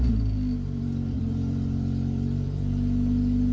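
Honda CRX's swapped B-series four-cylinder engine just fired up, its revs flaring briefly as it catches and then settling into a steady idle.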